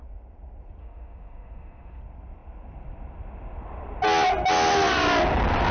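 Freight train approaching with a rumble that grows steadily. About four seconds in, the locomotive sounds its multi-tone horn in two loud blasts, a short one and then a longer one falling slightly in pitch as it nears. The loud rush of the wagons going past follows.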